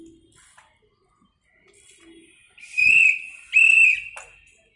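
Small toy whistle blown twice by a child: two short, shrill blasts about half a second apart, each held at one steady high pitch.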